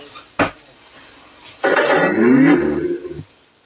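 A sharp click about half a second in, then the TG113 Bluetooth speaker's power-on prompt playing through its driver for about a second and a half as its switch is pressed on the bare circuit board.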